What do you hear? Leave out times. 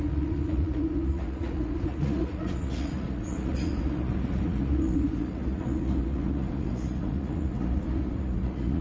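MTR M-Train electric multiple unit (set A171/A216) running through a tunnel, heard inside the car: a steady rumble of wheels and car body.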